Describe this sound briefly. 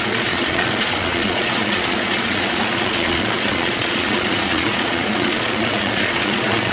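Bath faucet running steadily into a fiberglass bathtub as it fills: an even, unbroken rush of water.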